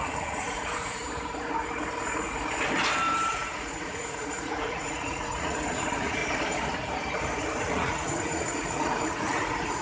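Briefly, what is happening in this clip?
Hot-rolling steel mill running: a loud, continuous din of rolling stands and roller-table machinery with steady whining tones as a red-hot steel bar is rolled.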